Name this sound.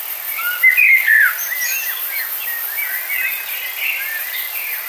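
bird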